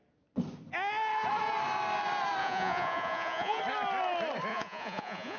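A short thump, then a long, high, held shout that falls slightly in pitch, followed by excited yelling and cheering: a thrown prop has gone through the basketball hoop for a score.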